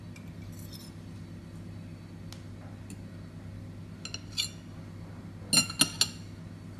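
Metal fork clinking against a ceramic plate while cutting a slice of cheesecake. A few light taps come around the middle, then three sharper clinks close together near the end, over a low steady hum.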